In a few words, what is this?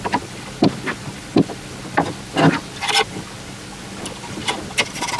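drill press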